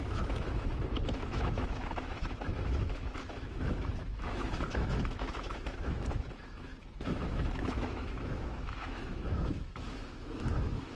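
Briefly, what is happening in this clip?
Mountain bike riding fast down a dirt trail, heard from the bike-mounted action camera: wind rumbling on the microphone, tyres running over dirt and roots, and the bike knocking and rattling over bumps.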